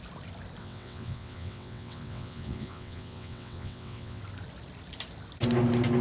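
Pool water splashing and trickling as a dog plunges in and moves through it, soft and even with a few small splashes. Near the end a much louder steady hum with several pitches starts abruptly.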